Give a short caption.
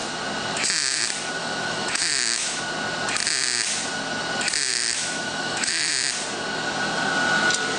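MIG welder stitch-welding sheet-metal coupons.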